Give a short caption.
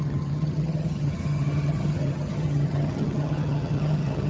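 Motorcycle engine running steadily while riding in slow traffic, with road noise.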